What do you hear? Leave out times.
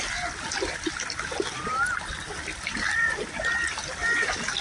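A cow and a person wading through shallow floodwater, their steps splashing in the water.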